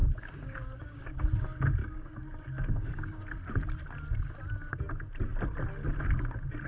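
Kayak paddle strokes and water splashing and slapping against a plastic fishing kayak's hull in choppy sea, with wind rumbling on the microphone.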